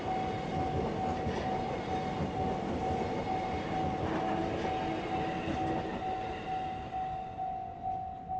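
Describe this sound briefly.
Japanese railway level-crossing alarm ringing in quick, even dings on one tone.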